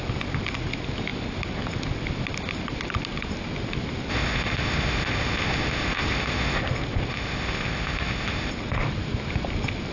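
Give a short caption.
Raindrops ticking irregularly on the camera housing, a few dozen scattered sharp clicks, over a faint steady hiss of rain on the river.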